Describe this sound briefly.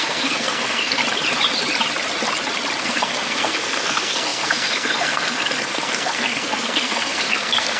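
Running water, a steady even rush with small splashing and trickling throughout.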